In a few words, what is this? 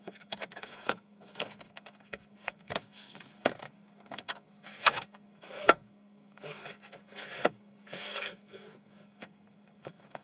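handling noise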